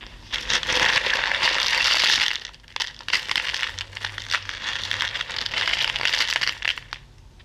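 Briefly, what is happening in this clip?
A handful of plastic buttons, beads and sequins being stirred and let fall in a cloth-lined plastic bowl: a dense clicking rattle that comes in bursts.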